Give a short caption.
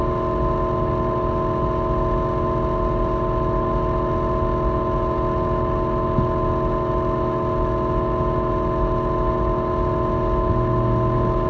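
Steady electrical hum from an egg incubator's fan and heater.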